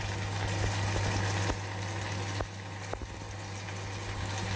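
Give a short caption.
Chicken pieces in oyster-sauce gravy bubbling and sizzling in a wok, over a steady low hum.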